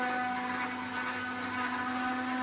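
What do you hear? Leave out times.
Electric mixer-grinder with a stainless-steel jar running in two spells.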